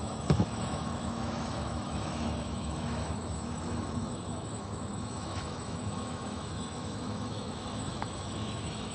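Chigo VRF outdoor units running, their fans and compressors giving a steady rushing noise with a low hum and a thin high whine: the system is operating normally after its E0/E2 error codes were cleared. A single sharp knock sounds about half a second in.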